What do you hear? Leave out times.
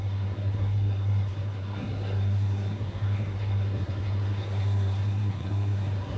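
Norfolk Southern SD40-2 diesel locomotives approaching and passing with a freight train, over the steady low drone of their EMD two-stroke diesel engines. The lead locomotive's air horn sounds in long blasts.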